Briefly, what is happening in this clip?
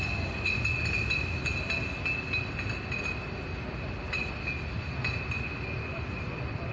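Glass beer bottles clinking against each other as they ride a stainless-steel slat chain conveyor, a constant patter of small glassy ticks. Behind it, bottling-line machinery keeps up a steady high whine and a low rumble.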